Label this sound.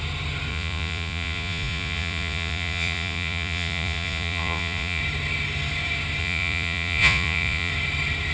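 machining centre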